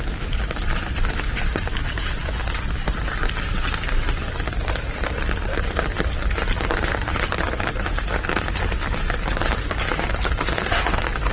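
Footsteps of a person and a husky's paws on wet fallen leaves, small irregular crunches and rustles over a steady patter of rain.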